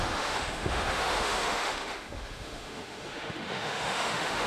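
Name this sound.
skis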